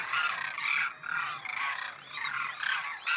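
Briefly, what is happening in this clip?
A flock of demoiselle cranes calling in flight: many overlapping calls at once in a dense, continuous chorus.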